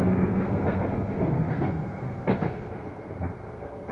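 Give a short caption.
Keisei Evening Liner train running, heard from inside the car.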